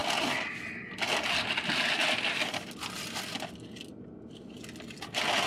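Paper fast-food bag rustling and crinkling as it is opened and rummaged through, in long crackly stretches with a quieter lull about four seconds in.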